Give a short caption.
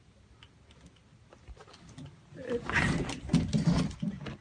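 Plastic clothes hangers clicking and clattering against each other and the closet rod as a tangled cat struggles among them, with clothes rustling.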